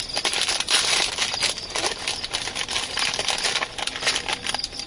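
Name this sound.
plastic packaging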